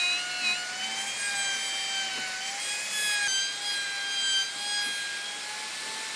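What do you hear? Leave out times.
An electric power tool's motor whining steadily as it works wood.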